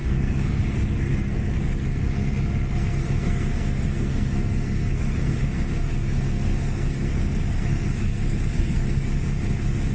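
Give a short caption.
Helicopter engine and rotor running steadily in flight, heard loud from inside the cabin, with a deep hum and a thin steady high whine over it.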